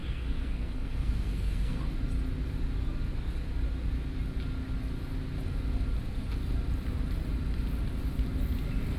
鹽埕區新化里, Kaoshiung City - Sitting on the roadside
Sitting on the roadside, Traffic Sound, Tourist, Birdsong, Bicycle Sound
Binaural recordings, Sony PCM D50 + Soundman OKM II
Kaohsiung City, Taiwan, 21 May